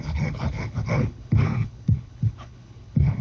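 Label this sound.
glue bottle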